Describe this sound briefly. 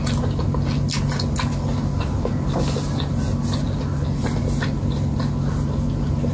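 Close mouth sounds of eating thin, crispy pizza: scattered crunching bites and chewing.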